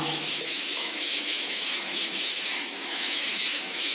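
Chalkboard duster wiped across a chalkboard to erase chalk writing: a scrubbing hiss that swells and fades with each back-and-forth stroke.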